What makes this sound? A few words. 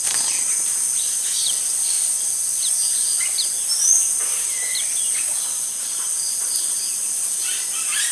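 rooster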